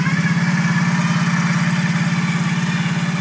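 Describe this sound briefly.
An ATV's electric winch motor whining as it strains to pull the mud-stuck quad out, over the quad's idling engine.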